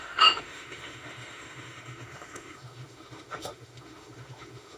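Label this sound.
simmering wok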